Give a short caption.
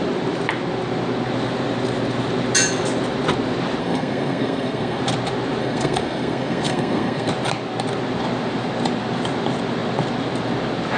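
Dishes and metal utensils clinking and knocking in a restaurant kitchen, two sharper ringing clinks among scattered small clicks, over a steady background noise.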